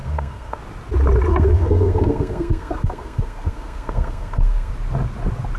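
Underwater sound from a spearfisher's speargun-mounted camera: scattered small clicks and knocks. A little over half a second in, a low, wavering rumble starts and lasts about a second and a half as the diver moves.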